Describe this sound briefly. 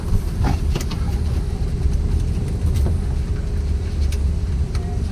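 A steady low mechanical hum runs throughout, with scattered light clicks and rustles as flexible plastic trunking and cables are handled and cable-tied.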